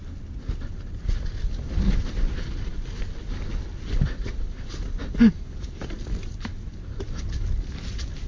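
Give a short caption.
Wind buffeting an action camera's microphone as a hardtail mountain bike descends a muddy, rocky trail, a steady rumble broken by several sharp knocks and rattles from the bike hitting rough ground.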